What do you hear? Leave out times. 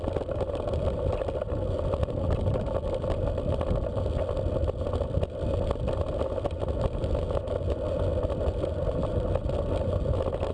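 Bike-mounted camera riding a gravel track: a steady rush of wind over the microphone with the rumble and rattle of tyres on loose gravel.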